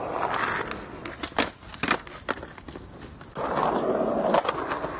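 Skateboard wheels rolling on concrete, a rushing noise that swells twice, with several sharp clacks of the board hitting the ground.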